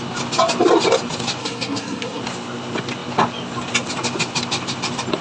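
Leafy vegetables and stems being handled: rustling leaves and light scratches and clicks as they are picked off a metal tray and dropped into a steel pot. A brief louder sound comes about half a second in.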